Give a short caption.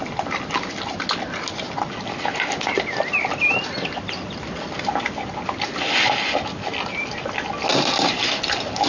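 A dog eating a wet raw-meat mix from a glass dish: irregular smacking, chewing and licking, with the glass dish clinking and sliding on the floor.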